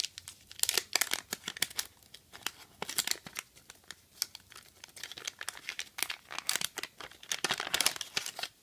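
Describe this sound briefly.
Light clicks of trading cards being handled.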